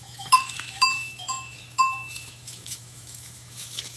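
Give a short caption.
Livestock bells clinking irregularly as the animals move.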